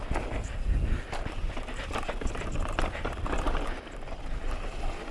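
Mountain bike rolling fast down a rough dirt and stone trail: tyres crunching over the ground with a dense, irregular clatter of chain and frame, over a low wind rumble on the mount-camera microphone.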